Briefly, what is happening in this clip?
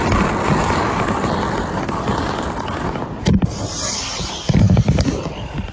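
Mattress being carried with its quilted cover rubbing and scraping against the body-worn microphone, a steady crackling rustle with scattered clicks. Several knocks come late on.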